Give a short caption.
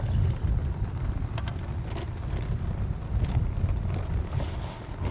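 Wind buffeting the microphone: a steady low rumble, with scattered faint ticks and clicks over it.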